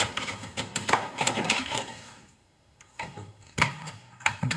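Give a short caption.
Hands and a small screwdriver working on a plastic router case: irregular clicks, taps and scrapes as screws are backed out and the plastic shell is unclipped and lifted off the circuit board.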